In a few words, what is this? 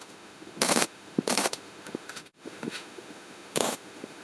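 MIG welder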